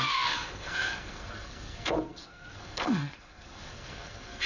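A window being slid open: a scraping squeak at the start, then two squeals that fall steeply in pitch about a second apart, and a shorter one near the end.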